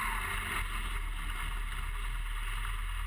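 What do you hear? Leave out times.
BMW R 1200 GS boxer twin engine running under way, with strong wind rush over the microphone.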